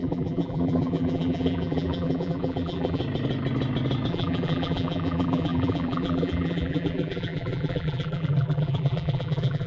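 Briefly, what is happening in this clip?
Two-stroke 250 twin motorcycle engine, believed to be from a Yamaha RD250, running steadily.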